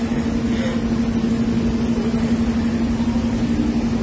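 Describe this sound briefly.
Steady mechanical hum: one constant low tone over an even noise, unchanging throughout.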